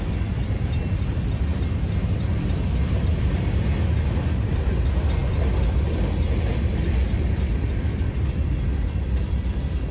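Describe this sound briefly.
Freight train's tank cars and covered hoppers rolling past close by: a loud, steady rumble of steel wheels on the rails.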